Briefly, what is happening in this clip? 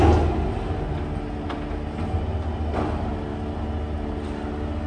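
Refuse truck's engine running steadily as its hydraulic crane lifts an underground waste container.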